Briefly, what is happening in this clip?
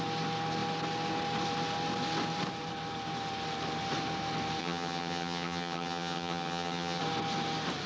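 Outboard motor of a coaching launch running at a steady speed, an even drone with a whine over the rush of wind and water.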